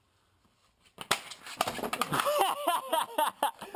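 A white plastic patio chair cracking and collapsing under a seated person, with a sharp crack and clatter about a second in, followed by loud laughter.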